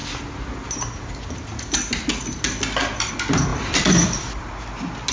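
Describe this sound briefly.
A small dog moving about on wooden floorboards, its claws clicking and tapping in short irregular runs.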